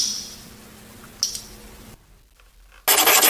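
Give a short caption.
Pencil sketching on a textured canvas board.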